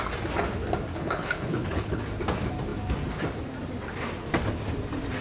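Candlepin bowling balls rolling down wooden lanes with a steady rumble, and candlepins clattering as they are struck, with several sharp clacks spread over the few seconds.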